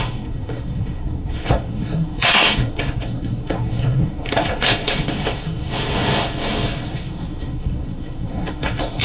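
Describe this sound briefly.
A 14-15 Upper Deck Premier hockey card box being handled and opened by hand.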